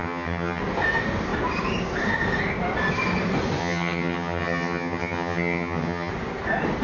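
JR 115 series electric multiple unit running along the line: a steady rumble of wheels on rail and running gear, with many brief high-pitched wheel squeaks scattered through.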